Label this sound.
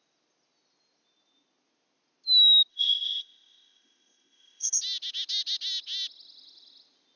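chickadee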